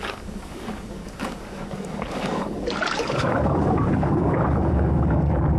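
Water splashing into a lake about two and a half seconds in, followed by a low, muffled rush of bubbling water heard from underwater as fish are tipped in.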